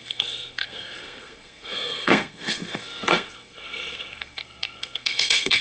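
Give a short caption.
Small metal parts and hand tools clicking and clinking on a workbench while engine bolts are being started into a chainsaw frame.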